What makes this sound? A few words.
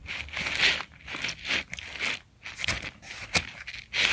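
plastic sleeves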